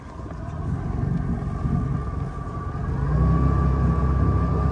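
Boat's outboard motor running as the boat gets under way. Its low drone builds over the first second or so, rises again about three seconds in and then holds steady, with a faint whine on top.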